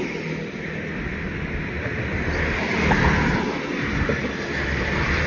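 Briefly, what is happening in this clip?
Steady road traffic, cars and motor scooters driving past close by, the engine and tyre noise swelling and fading as each vehicle goes by.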